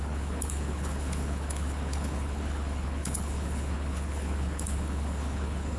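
Scattered computer keyboard and mouse clicks, a handful of sharp taps at uneven spacing, the strongest about three seconds in, over a steady low hum.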